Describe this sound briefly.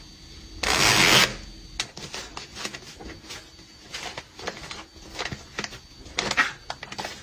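Hands being rinsed under a bathroom tap.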